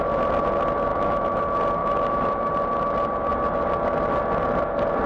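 Quayside crane hoist lifting a slung bundle of pipes out of a ship's hold: a loud, steady machine hum with a constant high whine.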